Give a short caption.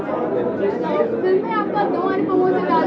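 Indistinct off-microphone speech and chatter in a large room, too faint to make out: a question asked from across the room.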